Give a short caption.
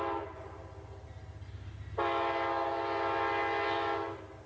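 Diesel locomotive air horn sounding the grade-crossing pattern over the steady low rumble of the train: long, long, short.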